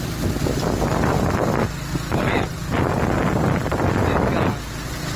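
An engine running steadily with a low hum, under gusty noise that rises and falls, while a pump draws water out of a swamped jet ski through a suction hose.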